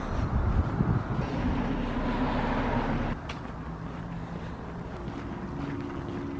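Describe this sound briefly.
Outdoor city street ambience: wind rumbling on the microphone over the noise of road traffic.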